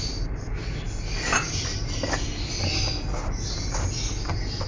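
A damp cloth rustling faintly as hands spread it over a steel bowl of dough, with a few light knocks.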